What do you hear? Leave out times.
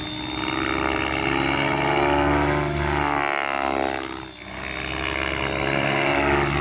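Electric RC helicopter (Thunder Tiger Raptor G4 E720, Scorpion 4525 motor, 700-size main blades) in 3D flight: the motor's whine and the rotor blades' whir, rising and falling in pitch as it manoeuvres, with two brief dips in loudness.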